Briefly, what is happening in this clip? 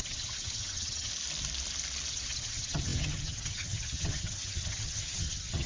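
Bacon, whole pickling onions and garlic cloves sizzling steadily in olive oil in a frying pan.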